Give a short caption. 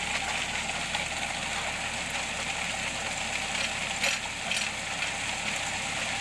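Tractor engine running steadily under load, driving a PTO-powered post-hole auger that bores into gravelly soil.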